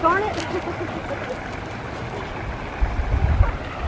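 A brief high voice near the start over a steady faint outdoor hiss by the river. A low rumble on the microphone comes in about three seconds in.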